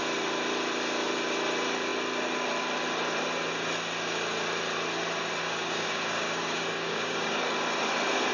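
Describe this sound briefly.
Craftsman two-stage snowblower's Tecumseh engine running steadily.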